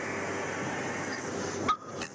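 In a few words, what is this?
laser cutter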